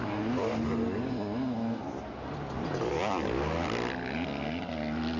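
Several racing sidecar motocross outfits' engines revving hard. The pitch climbs and drops again and again as the riders open and shut the throttle, with a sharp rise and fall near the middle.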